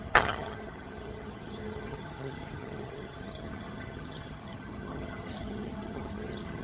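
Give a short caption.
Hammer blows on a building site.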